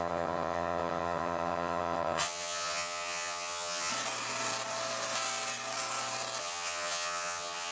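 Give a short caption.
High-voltage arcs from a large Tesla coil striking a man's metal mesh Faraday suit.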